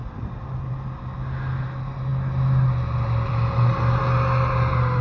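Small electric motor of a toy RC truck, upgraded with a faster motor and pinion gear, running at speed on asphalt: a mechanical whine with tyre noise that grows louder as the truck comes near, its pitch dropping slightly near the end.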